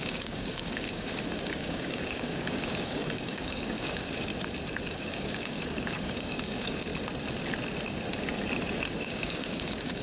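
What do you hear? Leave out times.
Bacon frying in a metal mess tin on a gas camping stove: a steady sizzle with frequent small crackles and pops.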